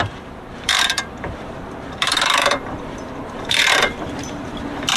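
Titan hand ratchet clicking as it is swung back between pulls on a bolt. Four short runs of rapid clicks come about one every one and a half seconds.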